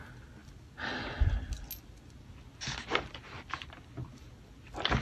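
Paper and notebook handling: a soft rustle with a low thump about a second in, a few light clicks, and a louder rustle of paper near the end.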